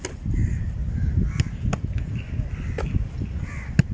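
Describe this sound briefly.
Football kicks and goalkeeper catches: scattered sharp thuds of the ball being struck and caught, a few of them loud, over a low rumble of wind on the microphone.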